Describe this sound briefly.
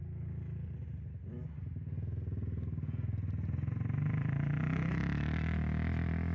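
Kawasaki KFX400 four-stroke quad and big-bore Yamaha YZ125 two-stroke dirt bike engines running on a dirt flat track.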